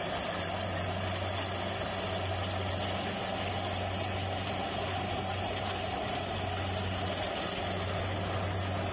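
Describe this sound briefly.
Compact combine harvester running steadily as it cuts and threshes standing corn.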